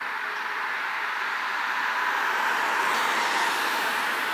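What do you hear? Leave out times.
Steady outdoor street ambience: a constant rushing noise that starts suddenly and holds an even level throughout.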